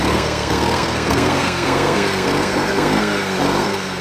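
A vehicle engine revving up and down over and over, its pitch rising and falling.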